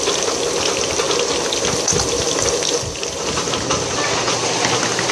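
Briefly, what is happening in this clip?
Pieces of fish frying in hot oil in a wok.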